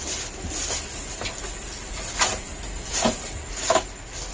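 Clear plastic wrapping crinkling and rustling as it is pulled off a boxed welding machine, in a string of short crackles, the loudest three in the second half.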